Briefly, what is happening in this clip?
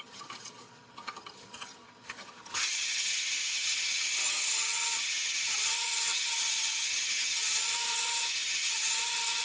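Drill press driving an annular cutter through the wall of a steel square tube, the cut making a loud steady hiss with a wavering squeal.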